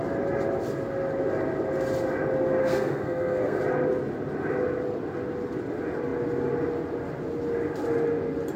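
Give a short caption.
A steady machine-like hum that slowly sinks in pitch, with faint scattered clicks and taps.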